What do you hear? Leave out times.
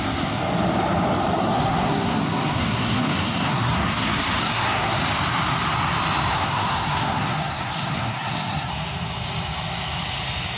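A WestJet Boeing 737-800's twin CFM56-7B turbofan engines at takeoff thrust through the takeoff roll and liftoff.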